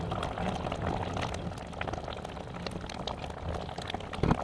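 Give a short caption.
Strawberry jam boiling in a stainless steel pot, bubbling and popping, as it is stirred with a wooden spoon.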